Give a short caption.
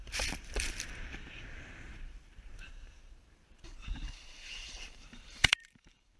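Snow hissing and swishing under a rider descending through deep powder, swelling and fading in surges.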